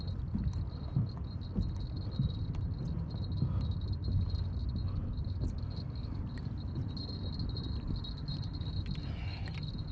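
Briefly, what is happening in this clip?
Steady low rumble of wind on the microphone.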